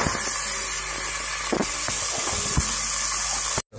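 Chopped capsicum frying in hot oil in a pan, a steady sizzling hiss with a few light clicks. The sound cuts out for a moment near the end.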